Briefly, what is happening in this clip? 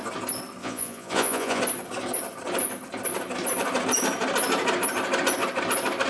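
A 19th-century Joubert Tiersot treadle-powered scroll saw cutting a thin wooden board: the blade strokes up and down through the wood.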